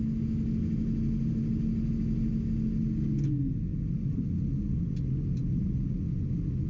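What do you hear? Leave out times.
Tractor engine running, heard from inside the cab as the tractor creeps forward with a loaded trailer.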